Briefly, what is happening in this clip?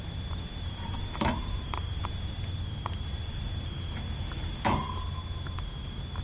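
Hamster gnawing on a seed-stick treat: scattered small crunching clicks.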